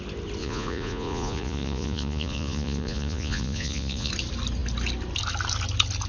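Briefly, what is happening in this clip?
Water running from a tap, splashing and dripping over hands and into a terracotta bowl as cleaned fish are rinsed.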